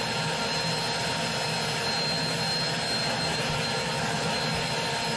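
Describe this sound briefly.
Carpet-extraction wand being drawn across a wool rug, its extractor vacuum running steadily with a whine and the suction rushing through the wand head.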